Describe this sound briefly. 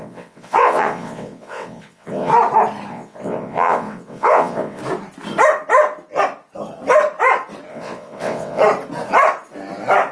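A Siberian Husky and a Samoyed barking and growling at each other in a friendly play fight. The barks come in quick runs with short pauses.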